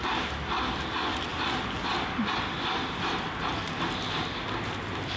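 Finnish VR class Tk3 'Pikku-Jumbo' steam locomotive No. 1136 pulling away from a stand: sharp exhaust chuffs from the chimney, about two a second and gradually quickening as it accelerates, over a steady hiss of steam.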